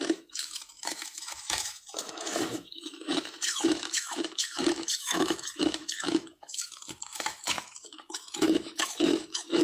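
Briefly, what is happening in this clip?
Chunks of ice crunched and chewed close to the microphone.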